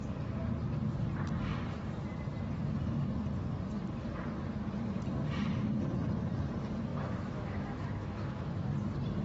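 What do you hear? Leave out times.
A low steady background hum with soft, faint rustles of yarn and thread as a small crocheted piece is handled and hand-sewn with needle and thread.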